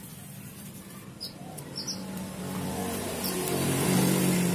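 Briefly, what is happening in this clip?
Masking tape being torn into short strips and pressed onto a sheet of plastic water transfer printing film, with scattered small clicks, crinkles and soft rustling.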